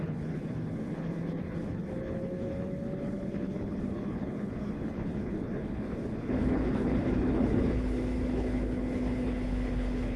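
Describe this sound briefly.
Honda CBR600RR's inline-four engine running at a steady cruising speed, heard over wind noise.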